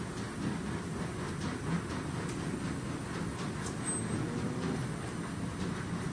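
Compressed sawdust block making machine running: a steady low mechanical rumble with faint clicks now and then.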